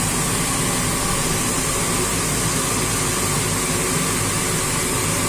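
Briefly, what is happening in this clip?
Steady mechanical hum with air noise inside an enclosed Ferris wheel gondola, even throughout with a few faint held tones.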